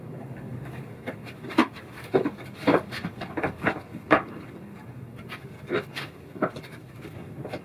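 One-handed bar clamps being set and squeezed tight on a wooden fence board, giving a scatter of sharp clicks and light wood knocks at uneven intervals.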